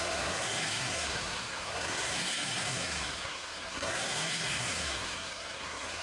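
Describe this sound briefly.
Ducati Scrambler Urban Enduro's 803 cc air-cooled L-twin on its stock exhaust, idling steadily.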